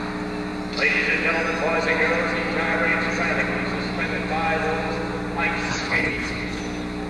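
A man's voice speaking indistinctly, in phrases separated by short pauses, with a steady low hum running underneath.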